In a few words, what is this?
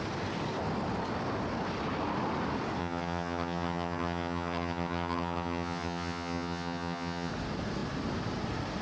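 police siren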